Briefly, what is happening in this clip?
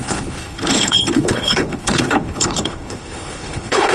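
A mini lathe's self-centering chuck being worked with a chuck key, giving a run of irregular metallic clicks and rattles as the key and jaws turn.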